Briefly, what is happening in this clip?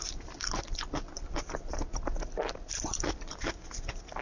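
A person biting into and chewing glazed, chili-seasoned food close to a clip-on microphone: a dense run of mouth clicks and smacks, with a few louder bites spread through.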